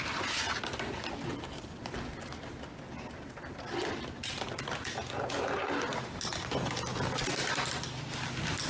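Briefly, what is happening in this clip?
Irregular taps, clicks and rustles of craft materials being handled on a tabletop: paper, a card board and wire being moved and worked.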